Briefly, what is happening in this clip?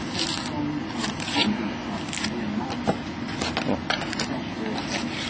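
Foil-wrapped trading-card packs being slid out of a cardboard hobby box and set down, with short irregular bursts of crinkling, scraping and light taps over a steady low hum.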